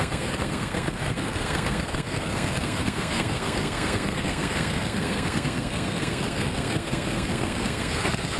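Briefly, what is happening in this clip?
Steady wind rush on the camera microphone of a KTM 690 Duke R under way on a gravel road, mixed with the motorcycle's single-cylinder engine and tyre noise.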